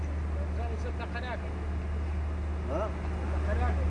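City street ambience: a steady low hum throughout, with faint distant voices about a second in and again near the end.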